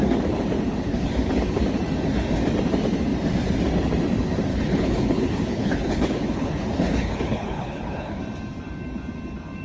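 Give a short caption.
Covered hopper cars of a long freight train rolling past close by: a steady rumble of steel wheels on rail with occasional clacks.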